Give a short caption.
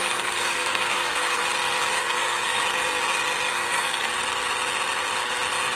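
Rommelsbacher EGK 200 electric blade coffee grinder running steadily as it grinds the coffee again for a finer grind.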